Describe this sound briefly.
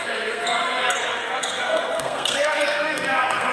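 Basketball game in a gymnasium: a ball being dribbled and bouncing on the hardwood floor while players and spectators call out and shout, the sound echoing around the hall.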